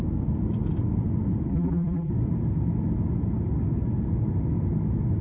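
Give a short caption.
Steady in-cabin roar of a Boeing 737 MAX 8's CFM LEAP-1B engine and airflow, heard from a seat beside the engine during the descent: a loud, even rumble with a faint steady tone above it.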